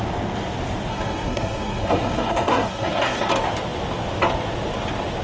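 Steady rain and wind hiss after a storm, with several sharp ticks about halfway through. The sound starts and cuts off abruptly.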